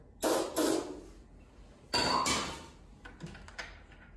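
Aerosol can sprayed in short hissing squirts into an old two-stroke snowmobile's carburettor, in three pairs of quick bursts. Light clicks and taps of hands on the carburettor follow.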